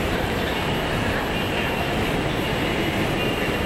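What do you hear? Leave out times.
Steady background hubbub with faint, indistinct voices and no distinct events.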